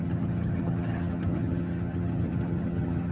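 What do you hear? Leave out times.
Industrial vegetable cutting machine's electric motor running, a steady low hum with faint clicks.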